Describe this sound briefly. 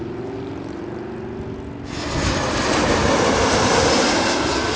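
Jet airliners passing low overhead.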